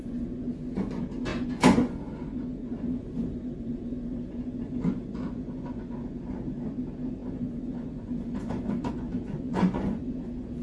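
Light plastic clicks and knocks as white plastic actuator rods are handled and pushed into a Geberit flush-plate mounting frame. The loudest knock comes about one and a half seconds in and a few more are scattered through, over a steady low hum.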